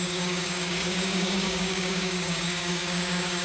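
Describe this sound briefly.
Large home-built quadcopter's four 3548 brushless motors and propellers running as it lifts off and hovers: a steady buzzing hum over a broad rush of air.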